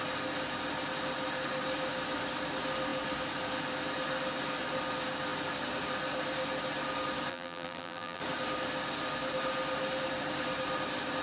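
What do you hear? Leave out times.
Siemens 6127 front-loading washing machine in its final spin at steady high speed: a constant motor and drum whine over the rushing of the spinning drum. Since being moved the machine is no longer fully stable and shakes somewhat on this spin.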